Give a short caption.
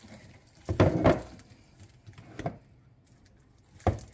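Plastic-gloved hands tossing cooked thin wheat noodles with red chili sauce in a stainless steel bowl.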